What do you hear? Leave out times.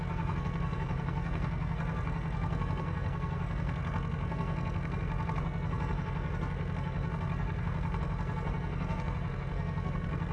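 Heavy machinery engine running at a constant speed: an even, unchanging drone with no revving.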